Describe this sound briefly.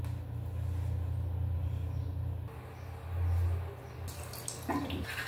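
Teeth being brushed with a manual toothbrush: uneven stretches of scrubbing.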